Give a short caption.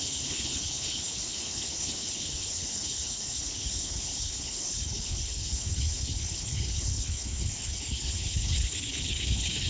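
Steady chorus of insects: layered high-pitched buzzing, with a regular pulsing at the very top.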